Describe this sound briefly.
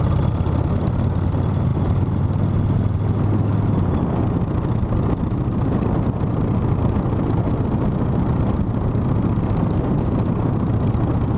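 A 1999 Harley-Davidson Sportster 1200C's air-cooled Evolution V-twin running under way, mixed with wind noise on the bike-mounted microphone.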